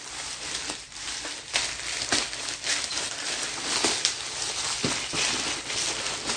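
Plastic packaging crinkling and rustling as a poly mailer bag is pulled open and a bubble-wrapped box is drawn out, with several sharp crackles.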